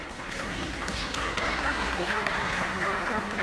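Audience applauding. The clapping builds from about half a second in and stays loud.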